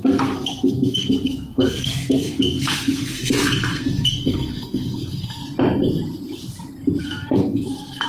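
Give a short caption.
Whiteboard marker writing on a whiteboard: irregular short squeaks and taps as each stroke is drawn.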